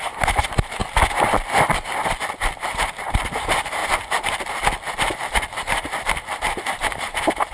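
Running footsteps on a dirt trail: a quick, slightly uneven series of thuds, about two to three a second, picked up by a camera worn by the runner.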